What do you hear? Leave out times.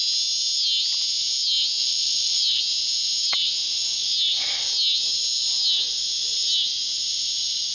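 Cicada calling very loudly.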